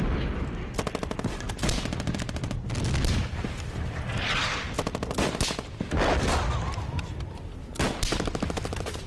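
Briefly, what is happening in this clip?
Battle gunfire: rapid bursts of automatic submachine-gun and machine-gun fire mixed with single shots, near-continuous.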